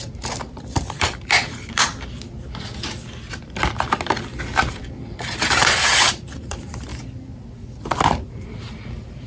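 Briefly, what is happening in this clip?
Hands handling a plastic Blu-ray keep case and its paper insert: clicks and snaps of the plastic case and rustling of paper.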